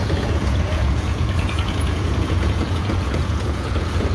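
A 40 hp Yamaha Enduro two-stroke outboard motor running steadily with a low, even rumble.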